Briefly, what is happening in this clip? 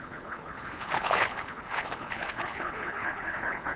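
A freshly landed grass carp being handled on dry, leaf-covered ground: scuffs and rustles.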